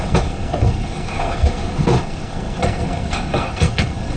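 Scattered light clicks and knocks, about eight at uneven intervals with one sharper knock about two seconds in, from hands working on a wooden-framed boat electrical switch panel and its fittings.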